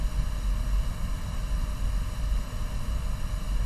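Steady low rumble with an even faint hiss: the background noise of the recording between spoken sentences.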